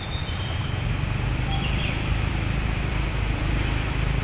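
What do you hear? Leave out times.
Outdoor ambience.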